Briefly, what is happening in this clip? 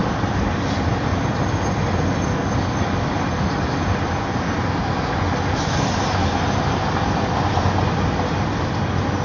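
Steady engine drone and road noise inside a Peterbilt semi-truck's cab at highway speed, with a few short hisses.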